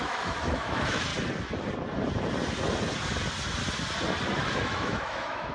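Turbine engine of a CARF-Models J-10 radio-controlled jet in flight: a loud, continuous rushing hiss whose tone sweeps and shifts as the model moves about. It eases off slightly near the end.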